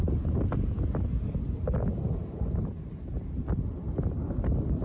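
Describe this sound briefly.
Gusting wind buffeting the microphone.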